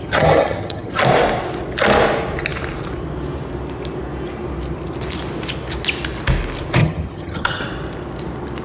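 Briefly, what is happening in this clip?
Hands squishing and kneading a large mass of mixed slime, giving irregular wet squelches and sharp sticky pops as the slime is pressed and pulled apart.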